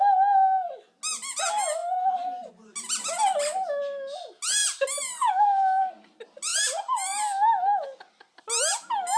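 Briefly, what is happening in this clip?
A rubber squeaky ball squeaked in bursts, with a Shih Tzu howling along in long wavering cries that mimic the squeaks.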